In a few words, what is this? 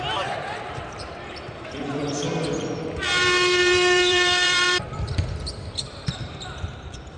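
buzzer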